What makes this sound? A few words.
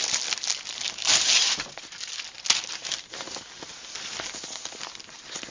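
plastic bag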